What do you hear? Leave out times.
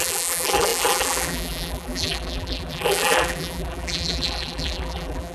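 A person slurping noodles in cold soybean broth.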